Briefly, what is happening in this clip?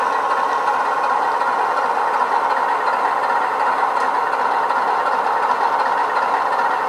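Sound-fitted OO gauge Heljan Class 45 model diesel locomotive, its DCC decoder playing a Legomanbiffo Sulzer diesel engine sound through an EM1 speaker.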